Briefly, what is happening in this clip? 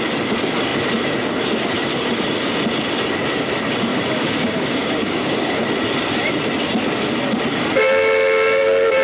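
Steam locomotive and its train running at speed: a steady rushing noise with scattered clicks of wheels over rail joints.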